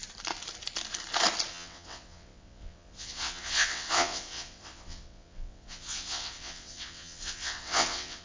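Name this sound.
card pack wrapper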